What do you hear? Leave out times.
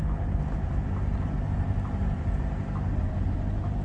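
Car driving slowly on a dirt road: a steady engine hum with tyres crackling and popping over dirt and gravel, and a few sharp clicks of stones.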